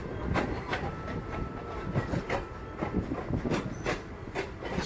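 Indian Railways passenger train running along the track, heard from aboard the coach: a steady rumble of wheels on rail with irregular clacks from the rail joints, about two a second.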